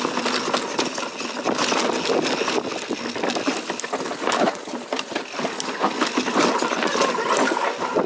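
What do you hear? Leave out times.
Mountain bike riding down a dirt singletrack trail: knobby tyres running over dirt and leaves, with the bike rattling and clattering steadily over bumps.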